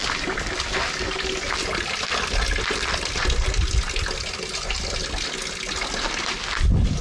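Footsteps crunching on a path of gravel and dry fallen leaves at a steady walking pace, with a single low thump about six and a half seconds in.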